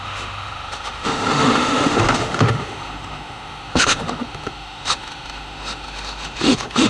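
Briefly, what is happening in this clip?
Steady hiss with a faint constant whine from an RC model plane's onboard camera lying in tall grass.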